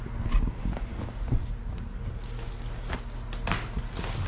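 Collapsible crinkle-lined cat tunnels rustling and knocking as a kitten plays in and around them: scattered short rustles and light knocks, the sharpest about half a second and one and a half seconds in, over a steady low hum.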